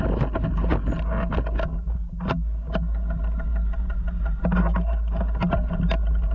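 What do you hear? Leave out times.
Mountain bike riding over a dirt singletrack.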